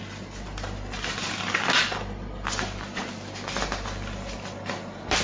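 Pages of a paper user manual being leafed through and rustling, with one sharp paper snap about two seconds in. A short knock follows near the end as the cardboard box is handled.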